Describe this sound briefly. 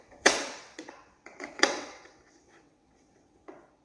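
Sharp plastic clicks and knocks at irregular intervals, with rustling between them, as the side brush and the fabric mop pads are pressed into place on the underside of a DreameBot L10s Ultra robot vacuum-mop.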